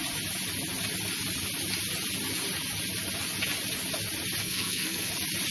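Chicken and apple pieces sizzling steadily in hot oil in a wok, with one short click near the end.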